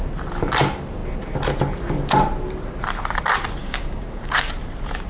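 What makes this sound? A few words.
beancurd sheet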